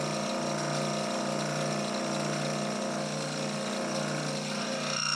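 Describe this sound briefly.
Benchtop scroll saw running steadily, its blade reciprocating.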